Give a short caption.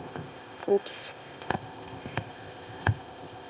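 Steady high-pitched chorus of crickets or similar night insects.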